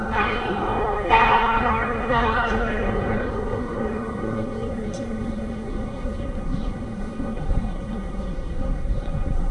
Memorial Carillon and Campanile, Lawrence, Kansas, USA - Memorial Carillon and Campanile
Bells of the University of Kansas Memorial Carillon sounding 5 p.m. captured from the rooftop of the Mississippi Parking Garage. The Carillon and Campanile were constructed as a memorial to university students who died in World War II.